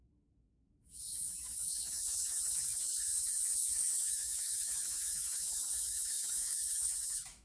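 Steady air hiss from the load rig, starting about half a second in and cutting off about six and a half seconds later, while the rig loads the scales from zero to 100 kg.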